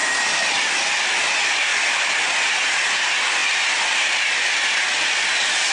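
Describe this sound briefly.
Virgin class 390 Pendolino electric train running through the station at speed.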